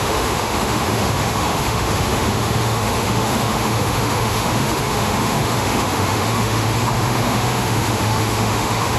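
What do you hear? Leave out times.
Very heavy rain pouring onto corrugated metal roofs and splashing on the wet street: a loud, steady, dense rush of noise.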